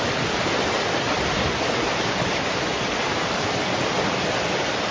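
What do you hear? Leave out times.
Shallow rocky stream rushing over stones in small rapids: a steady, unbroken rush of water.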